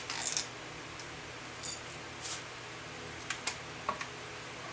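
Hands handling an RC car's plastic chassis parts and its ESC: light rustling and a scattering of small clicks and taps, with one short, sharp crackle about two seconds in that is the loudest sound. A faint steady hum runs underneath.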